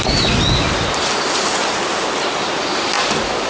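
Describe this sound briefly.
A drawknife stroke shaving bark off a log, a brief scrape ending in a sharp click.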